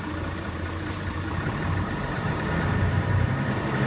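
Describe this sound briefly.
City bus heard from inside the passenger cabin while driving: a steady low engine drone with road noise, the engine note rising and falling several times as the bus speeds up and slows.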